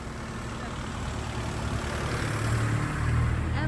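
A road vehicle passing on the street: engine hum and tyre noise grow steadily louder and are loudest near the end.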